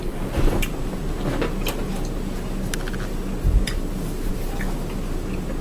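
Light, sharp clicks about once a second, not quite evenly spaced, over a low steady hum.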